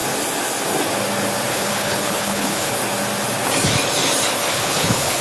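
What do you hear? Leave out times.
Workshop handling sounds.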